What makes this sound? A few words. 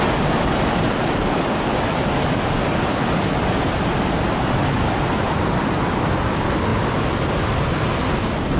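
waterfall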